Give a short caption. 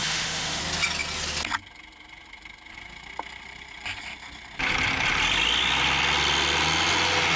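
Farm tractor diesel engines running in a string of short clips.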